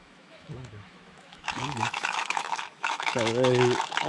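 Dry acacia bark and brush being stripped and handled: a dense crackling that starts abruptly a little under two seconds in and runs on under voices.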